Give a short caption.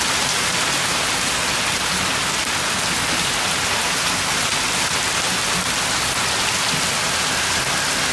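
Steady rain falling on roofs and surfaces outside an open window, with a few sharper single drops tapping close by. No thunder is heard.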